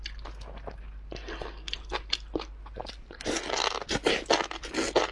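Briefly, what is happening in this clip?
Mouth sounds of eating spicy enoki mushrooms in chili oil.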